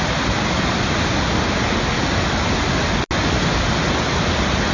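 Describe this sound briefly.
Waterfall: a steady, full rush of falling water.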